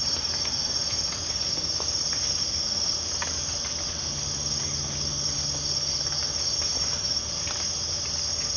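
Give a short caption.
Night jungle insect chorus: a steady high-pitched trill of many insects.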